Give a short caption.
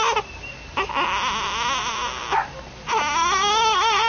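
A four-week-old baby boy crying in three long wails, each broken off by a short breath.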